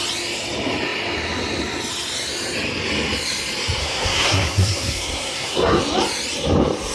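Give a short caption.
Vacuum cleaner running with its wand nozzle pressed into a longhaired cat's fur: a steady airflow hiss that swells and wavers as the nozzle moves through the coat.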